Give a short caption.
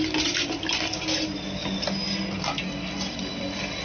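A silicone spatula scraping and knocking against the side of a steel cooking pot, in irregular strokes, while mutton and yogurt are stirred and fried.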